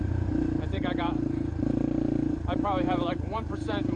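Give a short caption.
Yamaha TT-R230 dirt bike's air-cooled single-cylinder four-stroke engine running hard on a trail.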